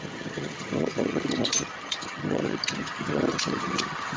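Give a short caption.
Metal tools and fittings clinking against the gearbox housing of a Kobashi 240 rotary tiller as it is worked on by hand: about six sharp clinks.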